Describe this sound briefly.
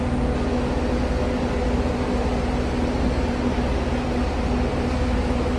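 Parked coach buses idling: a steady drone with an even low hum.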